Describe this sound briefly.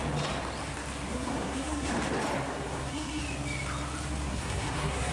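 Construction machinery running: a steady engine drone under a loud, even wash of rushing noise.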